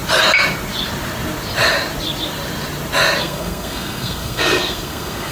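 A kettlebell lifter breathing hard and sharply under load, a short forceful breath about every second and a half, the loudest about half a second in, during a set of two-kettlebell long cycle (clean and jerk).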